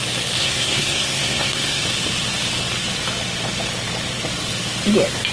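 Tomato pasta sauce sizzling in a hot frying pan of browned ground beef, onions and mushrooms as it goes in, a steady hiss that eases slightly. There is a light tap near the end.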